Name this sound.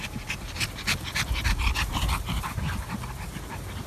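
dog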